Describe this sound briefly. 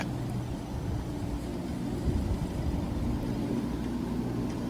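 A steady low mechanical hum, such as a distant engine running, with a few faint clicks.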